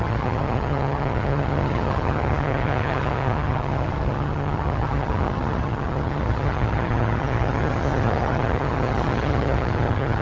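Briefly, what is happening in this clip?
Steady city road traffic: a constant low rumble of engines and tyres that swells louder several times as vehicles pass.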